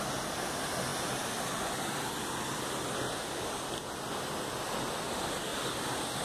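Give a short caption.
A waterfall plunging into a rock-walled pool: a steady, unbroken rush of falling water.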